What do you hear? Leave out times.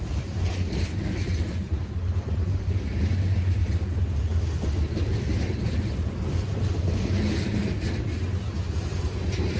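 Covered hopper cars of a freight train rolling past close by: a steady low rumble of steel wheels on the rails.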